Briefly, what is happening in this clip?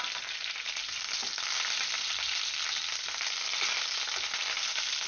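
Fresh curry leaves sizzling and spluttering in hot oil, a steady hiss full of small crackling pops.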